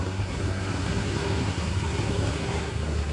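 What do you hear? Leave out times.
Diesel bus engine running under way.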